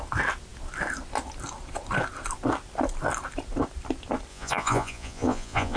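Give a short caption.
A person biting and chewing yakgwa cookies: frequent crisp crunches with softer, moist chewing between them.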